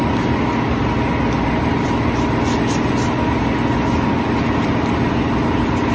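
Steady whirring hum of a through-wall room air conditioner running, even and unbroken.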